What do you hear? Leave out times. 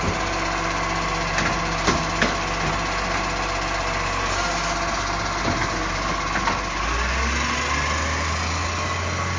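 Iveco side-loader garbage truck running in steady diesel rumble, with a constant high whine on top.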